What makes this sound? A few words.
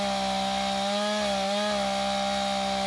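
chainsaw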